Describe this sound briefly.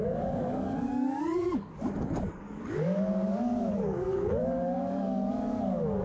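FPV quadcopter's motors and propellers whining, the pitch constantly rising and falling with the throttle.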